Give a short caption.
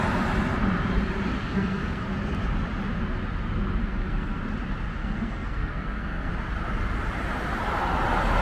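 Street traffic noise beside a multi-lane road.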